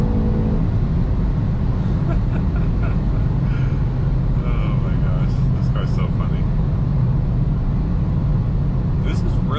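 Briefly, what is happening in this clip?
A 2022 Volkswagen Golf GTI (Mk8) turbocharged 2.0-litre four-cylinder at full throttle, heard from inside the cabin.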